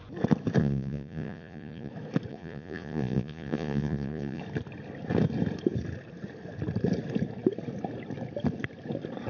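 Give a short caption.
Pool water splashing and churning as swimmers stroke through it, partly heard from underwater.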